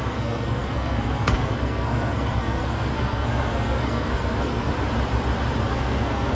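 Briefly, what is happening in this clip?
Semi-truck diesel engine idling steadily close by, a continuous low rumble.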